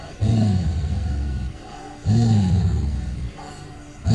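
Airedale terrier growling: two long, low, rumbling growls, each swelling up and falling away in pitch, and a third starting near the end, with short pauses for breath between them.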